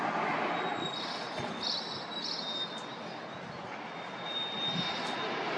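Steady rushing noise of distant city traffic, easing a little midway and swelling again near the end, with a few faint high chirps about a second and one and a half seconds in.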